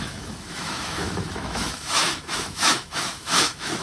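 Soapy bath sponge being squeezed and kneaded by rubber-gloved hands in a basin of foamy detergent water: a steady wet squishing for the first half, then three louder squelches about two-thirds of a second apart.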